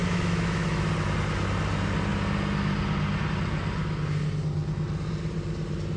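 John Deere tractor's diesel engine running steadily as it pulls a strip-till rig through the soil close by. The rushing noise from the rig dies away about four seconds in as it moves off, while the engine's low hum carries on.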